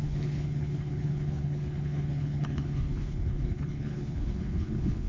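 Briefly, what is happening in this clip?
Steady drone of a boat engine held at one unchanging pitch, over low wind rumble on the microphone.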